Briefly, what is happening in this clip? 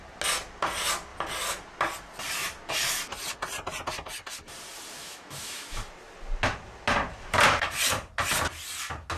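Steel card scraper drawn by hand across a wooden cabinet panel, scraping off the old finish in a long series of rasping strokes with short gaps between them.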